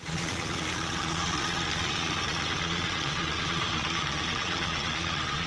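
Vehicle engine idling steadily.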